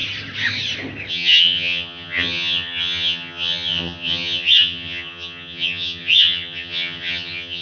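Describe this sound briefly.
A mixed flock of feeding crows, mynas and pigeons calling.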